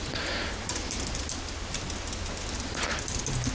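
Computer keyboard typing: scattered, irregular keystrokes, with one sharper click about three seconds in, over a steady low hum.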